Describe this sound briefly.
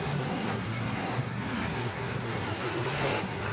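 Several full-size pickup trucks in a demolition derby, their engines running and revving up and down at once, with scattered knocks of collisions among them.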